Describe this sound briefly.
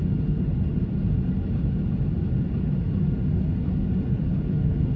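Cabin noise inside a Boeing 737 taxiing onto the runway: a steady low rumble from the jet engines at low power, with a faint steady high whine.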